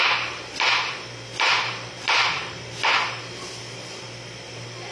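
Knife chopping on a cutting board: five sharp strikes about three-quarters of a second apart, stopping about three seconds in.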